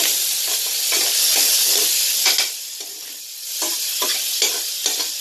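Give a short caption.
Metal spoon stirring and scraping minced beef in a stainless steel skillet: many sharp clicks of spoon on pan over a steady sizzle.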